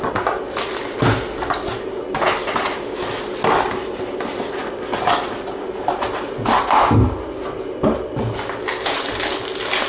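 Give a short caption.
Hands unwrapping and opening a sealed trading-card box and handling cards: irregular crinkles, rustles and small clicks of plastic wrap, foil and cardboard, with a faint steady hum underneath.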